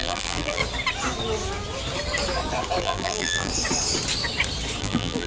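Several caged chickens clucking, short calls overlapping one another, with one longer, higher call near the end.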